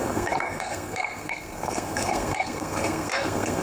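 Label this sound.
spoon and pot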